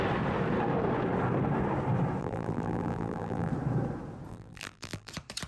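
Thunder rumbling with rain, slowly fading out over about five seconds. A few sharp clicks follow near the end.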